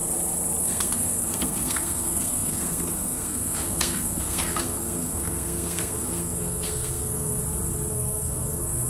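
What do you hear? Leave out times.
Crickets trilling steadily and continuously at a high pitch, with scattered soft footsteps and rustles of someone walking through overgrowth.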